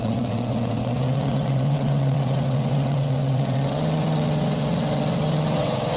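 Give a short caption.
Supercharged engine of a super modified two-wheel-drive pulling truck, running under heavy throttle.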